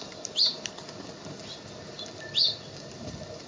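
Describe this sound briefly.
Small songbirds at a feeder.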